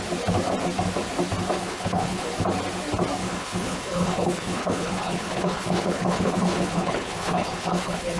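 Mini lathe compound slide being cranked by hand: irregular knocks and clicks, one or two a second, as the sticking feed screw turns in jerks, over a steady low hum. The handle binds because its original mounting has no proper bearing.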